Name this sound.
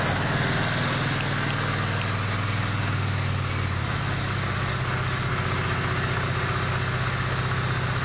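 motorcycle engine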